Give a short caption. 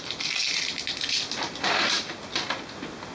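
Blue packing tape being peeled and pulled off the plastic input tray of an HP Envy Photo printer: irregular crackles and rustles with sharp plastic clicks and knocks.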